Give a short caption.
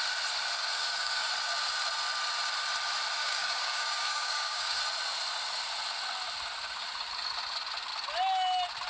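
Tractor diesel engines running hard under load, one tractor towing another that is stuck in deep mud on a rope. The noise is steady and thin.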